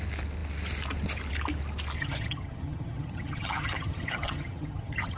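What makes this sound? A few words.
dog splashing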